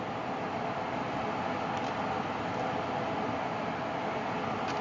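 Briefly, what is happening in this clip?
A large pot of water at a rolling boil, bubbling steadily, with baby bottles and pacifiers being sterilized in it.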